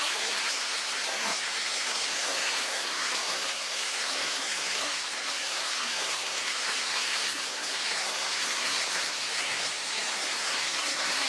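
Steady rain falling on tree leaves, an even hiss.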